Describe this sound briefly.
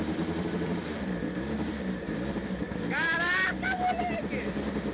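Turbocharged engine of a 1500-horsepower drag-racing Chevette running just after being started.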